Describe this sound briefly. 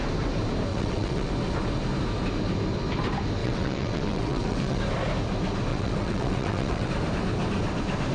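Steam locomotive cab noise at speed: a loud, steady rumble and clatter of the running engine and wheels on the track.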